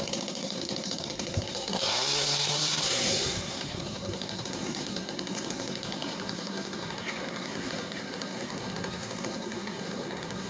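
Ogawa 12-inch chainsaw engine running steadily, revved up hard about two seconds in for a second and a half, then dropping back to a steady idle.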